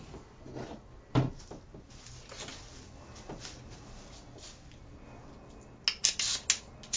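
Compressed-air blow gun on a workshop airline giving several short test blasts of air near the end, after handling clatter and one sharp knock about one and a half seconds in.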